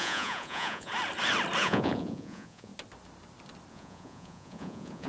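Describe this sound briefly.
Cordless drill driving 2½-inch screws into a greenhouse's wooden wall-panel frame: short runs of motor whine that rise and fall in pitch as the trigger is worked, with a few knocks between them.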